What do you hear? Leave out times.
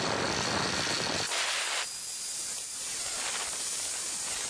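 Angle grinder spinning up with a rising whine and grinding rust off a steel hatchet head, a steady whine over the rasp of the abrasive disc on the metal.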